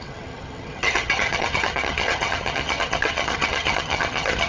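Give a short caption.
Cocktail shaker shaken hard, with ice and the mixed shot rattling inside as a fast, continuous clatter.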